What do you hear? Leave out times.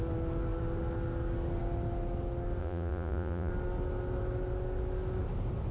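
Mazda Miata race car's four-cylinder engine heard from inside the stripped cabin, its pitch climbing steadily under full throttle.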